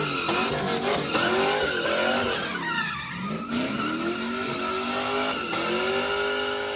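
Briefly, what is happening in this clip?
Drift car's engine revving hard while the rear tyres spin in a smoky burnout.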